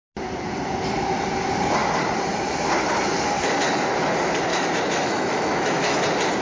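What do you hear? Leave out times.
NYC Subway R142A train moving past a platform in an underground station. It makes a loud, steady rumble of wheels on rail with irregular sharp clicks from the wheels.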